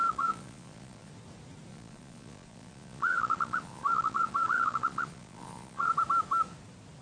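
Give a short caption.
Zebra dove (perkutut) calling.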